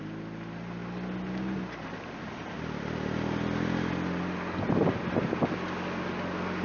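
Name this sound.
car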